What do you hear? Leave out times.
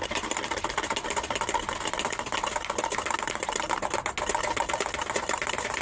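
Dalgona coffee mixture whipped by hand in a small stainless steel bowl: a metal whisk rattling fast and steadily against the bowl.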